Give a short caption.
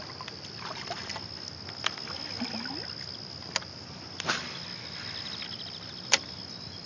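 A few short, sharp clicks and knocks of fishing tackle and hands against a plastic sit-on-top kayak, a Wilderness Systems Tarpon 120. A steady, high-pitched insect drone runs underneath.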